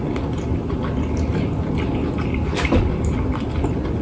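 A person chewing a mouthful of bacon-wrapped jalapeño popper, faint wet mouth clicks with one sharper click about three seconds in.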